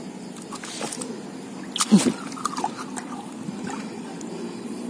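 A hand groping and splashing in shallow water among stones while feeling for shrimp: small splashes and trickles with scattered clicks, and one louder sudden sound about two seconds in.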